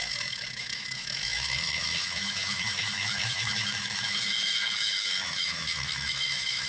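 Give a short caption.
A rotary tool spinning a carbide burr, cutting and trenching into a chainsaw crankcase with a high whine.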